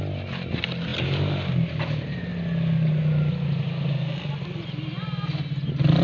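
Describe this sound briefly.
A small engine running steadily, a loud low hum with fast pulsing, with people talking over it now and then.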